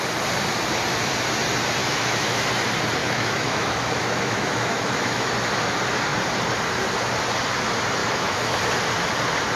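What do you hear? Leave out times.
Steady rushing rumble of an O scale model train running close by on two-rail track: the brass Great Northern P2 4-8-2 locomotive and heavy kit-built reefer cars rolling on metal rails, with a low steady hum underneath.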